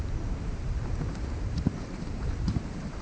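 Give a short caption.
Wind buffeting the microphone: a steady low rumble.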